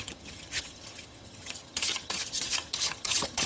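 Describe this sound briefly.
A tarot deck being shuffled by hand.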